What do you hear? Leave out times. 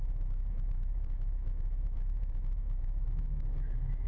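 Turbocharged Honda Civic EG6's engine idling, heard from inside the cabin: a loud, steady low rumble.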